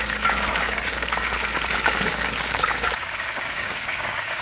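Battered chicken pieces deep-frying in hot oil in a wok: a steady sizzle thick with small crackles and pops. A low hum underneath cuts out about three seconds in.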